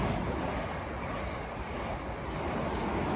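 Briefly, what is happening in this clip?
South Western Railway passenger train approaching and running along the platform.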